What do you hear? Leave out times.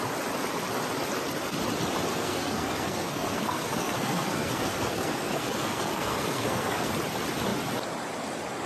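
Mountain stream rushing over boulders in shallow rapids: a steady, loud rush of water.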